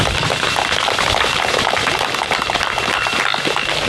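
Audience applauding, a dense patter of individual hand claps.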